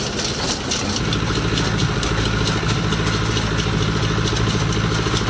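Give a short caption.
Fiat 880DTH tractor's diesel engine running steadily while it drives a Gallignani 146 Special baler baling hay.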